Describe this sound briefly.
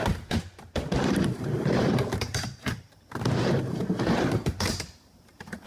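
Skateboard wheels rolling on a plywood mini ramp: a hollow rumble that swells with each pass across the flat and dies away for a moment at the top of each wall, about four passes, with sharp knocks of the board on the wood.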